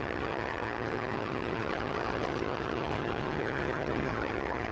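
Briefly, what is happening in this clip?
Small surf breaking and washing up the sand in a steady wash, with wind buffeting the microphone.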